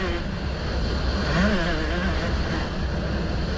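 Motocross bike engine running at speed on the track, its pitch rising and falling a few times as the throttle opens and closes, over a steady low wind rumble on the onboard microphone.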